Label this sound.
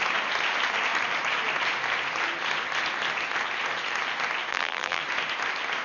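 applause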